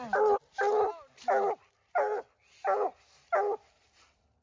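Coonhound barking at the foot of a tree: a steady run of short, loud barks, about one every two-thirds of a second, the tree bark that tells the hunter a raccoon is up the tree.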